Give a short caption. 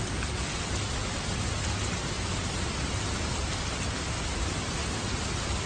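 Steady rain hissing and pattering, with low thunder rumbling underneath.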